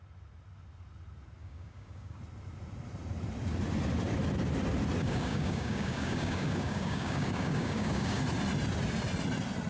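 A passenger train hauled by a VL82M electric locomotive passes close by at speed. Rumble and wheel clatter on the rails swell about two and a half seconds in as the locomotive arrives, stay loud while the coaches rush past, then fade near the end as the train moves away.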